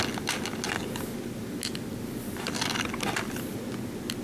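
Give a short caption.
BeadOs beads clicking and tapping against a plastic layout board and sorting tray as they are picked up and set in place one by one.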